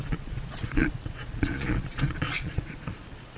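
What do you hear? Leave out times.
Miniature poodle puppy making short, high whining sounds, mixed with irregular clicks and rustles.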